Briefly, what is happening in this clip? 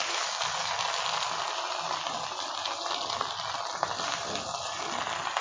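Boal fish and brinjal frying in oil in a pan with a steady sizzle, stirred with a wooden spatula that scrapes the pan now and then. The dry curry is almost fully cooked.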